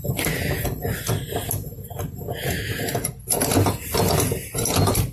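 Light, irregular metallic clicks and rattles as the steel screw of a small 3½-inch bench vise is unscrewed and drawn out by hand, with a few sharper ticks in the second half.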